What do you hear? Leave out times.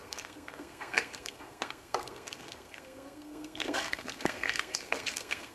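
Scattered small metallic clicks and scrapes of hand tools on engine parts: a T-handle box spanner on castle nuts and needle-nose pliers pulling split pins from a Rolls-Royce Meteor V12's rocker gear.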